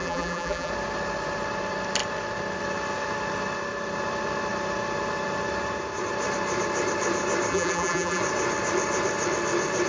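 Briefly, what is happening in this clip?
Milling machine spindle spinning a boring head up to speed.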